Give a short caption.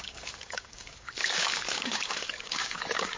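Muddy water sloshing and splashing as a hand gropes in a small flooded hole.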